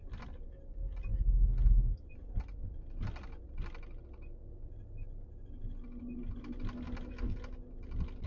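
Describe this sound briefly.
Steady low engine and road rumble inside a moving truck cab, with irregular clicks and knocks scattered through it, some in quick runs.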